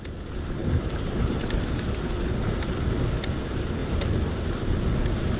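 Wind buffeting the microphone of a camera on a moving mountain bike, a steady low rumble, with a scattered few sharp ticks.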